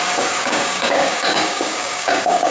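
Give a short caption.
Tomato purée poured into a hot kadai of oil and fried onion masala, sizzling steadily and slowly dying down.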